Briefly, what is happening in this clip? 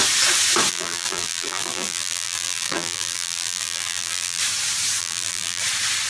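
Fried rice sizzling steadily in a frying pan over a gas burner, with irregular clicks and knocks of the pan and utensil as the rice is stirred.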